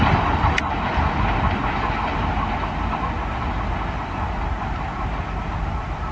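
Double-stack container freight train rolling away, the rumble and wheel clatter of its wagons slowly fading as the brake van at the rear recedes. A short sharp click about a second in.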